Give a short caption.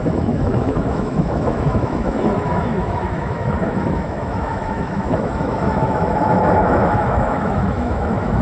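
Jet airliner on landing approach.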